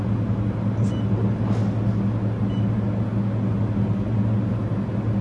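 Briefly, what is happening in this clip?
Steady electrical hum of a handheld laser welding machine running while idle, with a few faint short high beeps now and then.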